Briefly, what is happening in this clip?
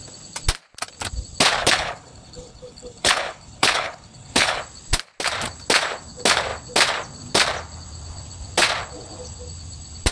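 Rimfire rifle shots at an outdoor range.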